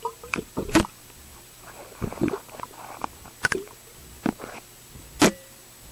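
Irregular muffled knocks and thumps on a waterproof compact camera hanging underwater on a rope, as turtles bump into it while feeding. The two loudest knocks come about half a second in and about five seconds in.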